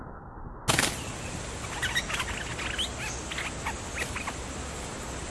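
A sharp click about a second in, then bulbuls calling in a quick run of short, sharp chirping notes.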